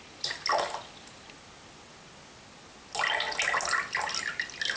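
Water poured from a plastic jug into a plastic pitcher, topping it up to weight on a scale. There is a short splash about half a second in, then a steadier, uneven pour from about three seconds in.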